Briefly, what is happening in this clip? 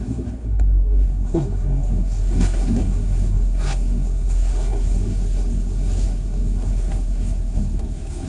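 Inside a moving SUV's cabin: steady low engine and road rumble.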